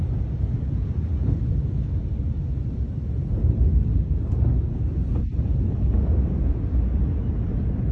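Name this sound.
explosion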